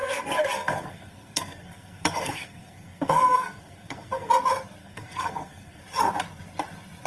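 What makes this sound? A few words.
stirring pan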